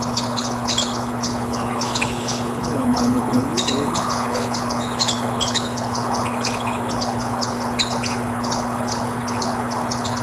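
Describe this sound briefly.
Virginia rail family calling from cover: a steady run of short, high peeps and ticks, many in quick succession, over a steady low hum.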